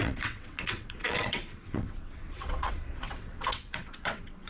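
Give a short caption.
Side cutters snipping component legs and prying small parts off a circuit board.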